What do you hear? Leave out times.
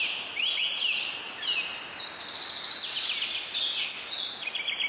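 Many songbirds singing and calling at once: a dense woodland chorus of overlapping chirps and trills.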